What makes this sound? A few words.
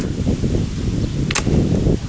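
airsoft shotgun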